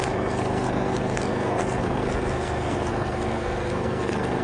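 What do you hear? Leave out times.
Honda VTX 1300R's V-twin engine running steadily under way through Hard Krome K2 exhausts fitted with Michael's Resonator baffles. The exhaust note changes pitch a few times.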